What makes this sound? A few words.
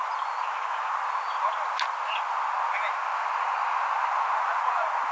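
cricket bat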